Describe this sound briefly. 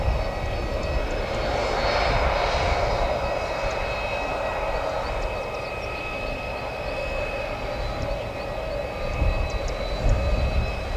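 Japan Airlines Boeing 767's twin GE CF6-80C2 turbofans running at taxi power as the jet turns on the runway to line up for takeoff.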